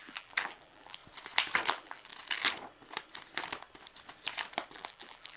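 Clear plastic sheet protectors in a ring binder crinkling and rustling as the pages are handled and turned, in a string of short, irregular crackles.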